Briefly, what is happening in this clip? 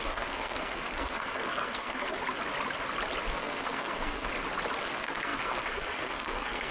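Small woodland stream flowing: a steady, even rush of water.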